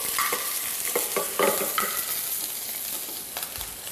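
Prawns sizzling in a hot frying pan over high heat, with a metal spoon clinking and scraping against the pan several times in the first half as they are sautéed.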